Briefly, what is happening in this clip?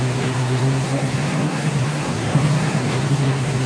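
JG888 rapier looms running at speed in a weaving shed full of looms: a loud, steady mechanical din with a constant low hum underneath.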